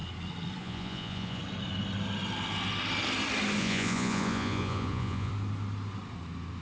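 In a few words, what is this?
motor grader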